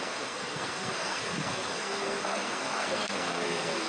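Steady outdoor background hiss with a faint, wavering low buzz, and one sharp click about three seconds in.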